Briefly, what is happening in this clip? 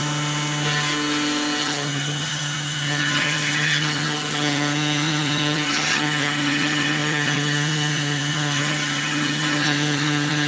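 CNC 2535 desktop router milling plywood.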